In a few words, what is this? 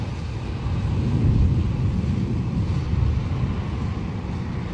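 thunder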